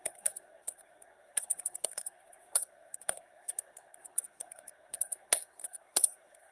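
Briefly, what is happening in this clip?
Computer keyboard typing.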